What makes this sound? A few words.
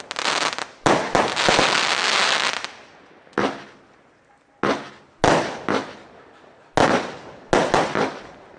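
fireworks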